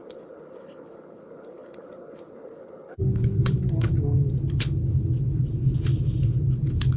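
Light clicks and taps from handling a laptop RAM stick and its plastic case over the open laptop. About three seconds in, a low steady hum suddenly becomes much louder under the clicks.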